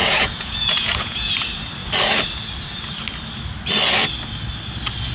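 Stihl 2-in-1 file rasping metal on metal across a chainsaw chain's cutter tooth and raker in three even strokes, about two seconds apart: a chain being hand-sharpened.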